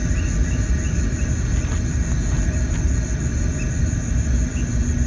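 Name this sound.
insects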